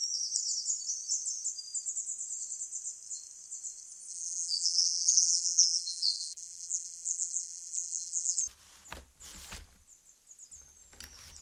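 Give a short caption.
Dusk outdoor ambience: a continuous high-pitched chirring.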